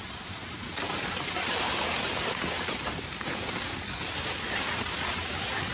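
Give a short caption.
Machete blade chopping and trimming green bamboo.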